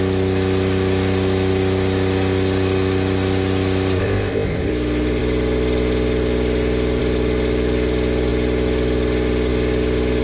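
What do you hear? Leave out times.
A Miller Bobcat 250 diesel engine-driven welder runs steadily at weld speed.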